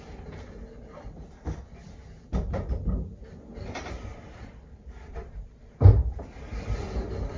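Solid wood doors being handled: scattered knocks and thumps with noisy stretches between, the heaviest thump about five and a half seconds in.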